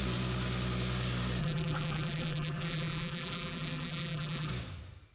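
Volkswagen Golf III's VR6 engine idling steadily just after starting, then switched off about four and a half seconds in, its sound quickly dying away.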